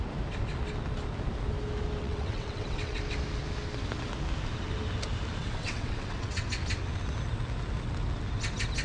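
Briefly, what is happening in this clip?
Steady hiss of heavy rain over a low rumble of road traffic, with a few short high-pitched chirps scattered through.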